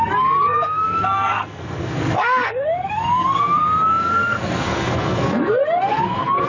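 Patrol ship's siren sounding repeated rising wails, three of them about three seconds apart, each climbing in pitch for about two seconds before cutting off, over the steady rush of engines and breaking sea.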